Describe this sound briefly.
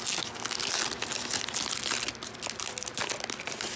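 A foil trading-card pack being torn open and crinkled in the hands.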